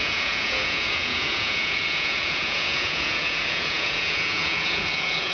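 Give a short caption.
Model freight train running on the layout.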